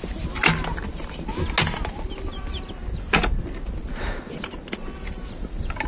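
Sharp knocks, two loud ones about a second apart and a softer third a moment later, over faint clucking of chickens.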